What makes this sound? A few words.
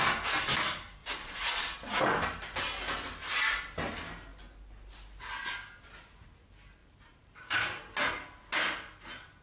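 sheet metal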